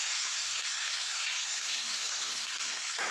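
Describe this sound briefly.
Chopped onions sizzling in hot oil with cumin in an aluminium kadhai, a steady hiss, while a metal ladle stirs them.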